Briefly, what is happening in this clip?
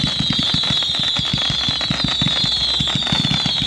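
Fireworks fired from the ground in a rapid volley: a quick string of launch pops under a continuous, high, shrill whistling from many shots at once. The whistling drifts slightly lower in pitch.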